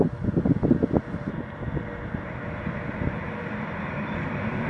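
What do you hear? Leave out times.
Freight train approaching along the rails, its rumble growing steadily louder.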